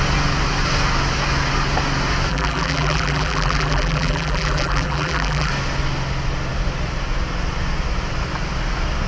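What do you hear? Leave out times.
Vehicle engine running steadily on a slow drive down a gravel mountain road, under a constant hiss of tyres on gravel and wind.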